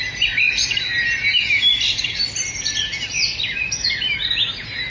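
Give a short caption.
A dense chorus of many songbirds chirping and singing over one another without a break, the calls short and high.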